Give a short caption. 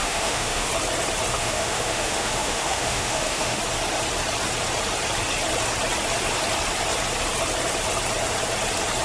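Water falling down a rock face and splashing: a steady, even rush with no change.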